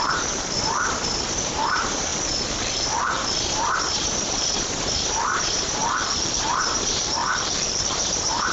Hato Corozal, Casanare, Colombia - 6 pm
the forest at 6 pm.
13 April 2012, 08:23